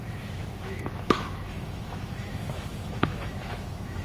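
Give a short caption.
Tennis ball being struck by a racket and bouncing during practice.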